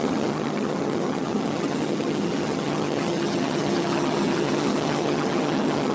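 Surf breaking and washing up a sandy beach: a steady rush of waves.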